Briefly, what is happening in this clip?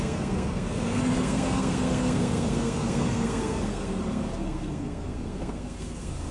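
Volvo B7TL double-decker bus's diesel engine and drivetrain heard on board while under way, with the whining note that bus enthusiasts call a 'hoover'. The pitch steps as it changes gear a couple of times.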